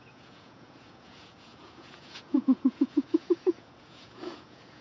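A puppy's paws scratching and digging in loose sand. About halfway through, a voice gives a quick run of about eight short calls, rising slightly in pitch, which are the loudest sound.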